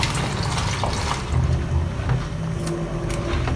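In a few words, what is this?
kitchen sink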